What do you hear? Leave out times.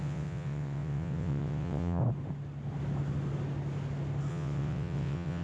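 Steady low drone of a tour boat's engine underway, with wind buffeting the microphone and water rushing past the hull.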